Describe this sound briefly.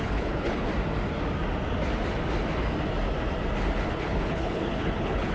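New York City subway train running in an underground station, its rumble growing steadily louder.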